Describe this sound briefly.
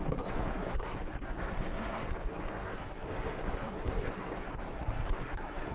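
Wind buffeting the microphone over the rumble and crunch of mountain bike tyres rolling fast on a gravel track, with many small clicks and knocks from the bike.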